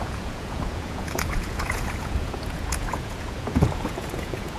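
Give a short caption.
Small fishing boat at rest on the water: a steady low rumble with a few light clicks and knocks of gear in the boat.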